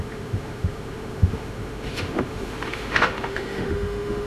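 A low steady hum of several tones with a few soft low thumps and faint short clicks.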